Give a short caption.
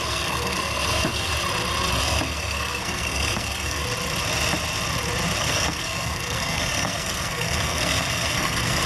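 Motorized Meccano model pile driver running: a small electric motor whirs steadily through its belt and gear drive.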